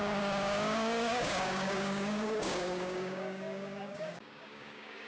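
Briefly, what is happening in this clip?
Rally car passing at full throttle on a gravel stage, its engine note climbing in steps as it accelerates.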